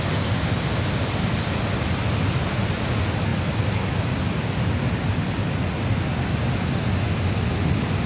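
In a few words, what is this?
dam overflow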